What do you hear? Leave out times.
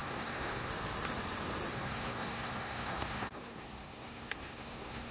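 A steady, high chorus of summer insects, with a few faint clicks.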